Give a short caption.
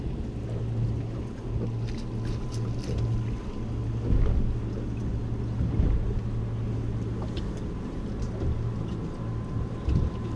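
Wind and sea water around a small fishing boat, with a steady low hum and a few light clicks and knocks from fishing tackle as a fish is reeled in and lifted aboard.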